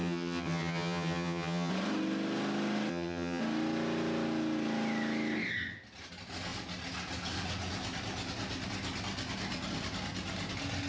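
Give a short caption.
1981 Chevy Camaro Z28's V8 revving hard during a burnout, the rear tyres spinning against the floor in a loud rushing hiss.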